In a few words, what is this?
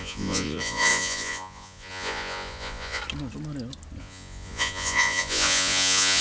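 clams in pan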